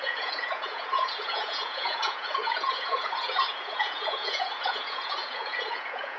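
Pull-type mower-conditioner cutting standing oats: a fast, busy ticking clatter from the reciprocating sickle knife and reel.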